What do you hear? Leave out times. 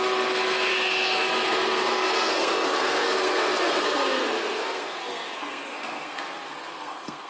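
1993 Hoover Legacy Supreme upright vacuum cleaner's 7.3-amp motor running at full speed on the hose and upholstery tool, a steady whine.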